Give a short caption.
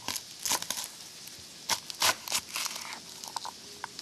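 A kitchen knife crunching through a whole garlic bulb on a wooden cutting board.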